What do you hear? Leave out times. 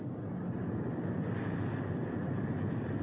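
Steady drone of a Boeing B-17 Flying Fortress's Wright Cyclone radial engines in flight, on three engines with number four feathered at reduced climb power.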